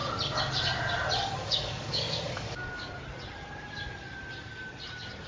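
Outdoor farmyard ambience: small birds chirping again and again, with a rooster crowing in the second half as one long call of about two and a half seconds, rising slightly and then falling away.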